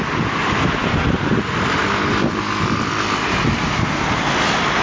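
Road traffic passing close by: a steady rush of cars going past, with a motorcycle engine among them.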